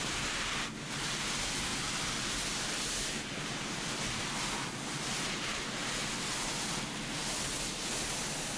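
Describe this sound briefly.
White cotton towel rubbed and pressed over wet hair: a rough rustling noise that swells and fades with each stroke.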